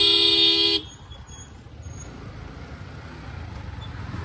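A vehicle horn sounding one steady honk that cuts off sharply about a second in, followed by quieter engine and road noise from moving traffic.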